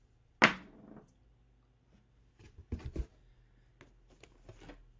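Cardboard box being handled and rummaged through: one sharp knock a little over half a second in, then a few lighter knocks and faint rustles around three seconds in as a hand reaches into it.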